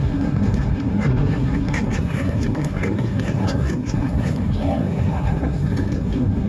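Mother cat purring steadily while her kittens nurse, with many small clicks and taps from the kittens suckling and shuffling against her. A brief soft thump comes about a second in.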